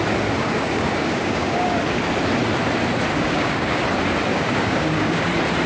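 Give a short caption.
Fast mountain river rushing through rapids over boulders: a steady, even noise of churning whitewater.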